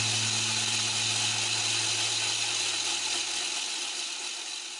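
The band's last chord ringing out. A low bass note holds until about four seconds in, over a high hissing ring that dies away steadily.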